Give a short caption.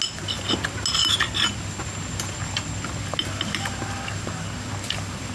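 Metal fork and spoon clinking and scraping against a ceramic bowl while eating: scattered light clinks.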